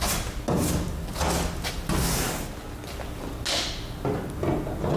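Handling noises: irregular knocks, scrapes and brushing as a stainless steel U-bolt tow eye is test-fitted into freshly drilled holes in an aluminium boat stem. The sharpest knock comes just under a second in, and a louder scraping rush comes at the very end.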